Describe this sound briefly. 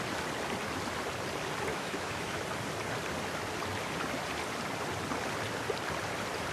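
Shallow mountain stream babbling over granite boulders: a steady, even rush and splash of water.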